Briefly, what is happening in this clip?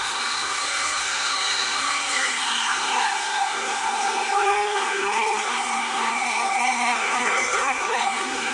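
Compact trim router running at high speed, its small bit cutting slowly into a wooden leg.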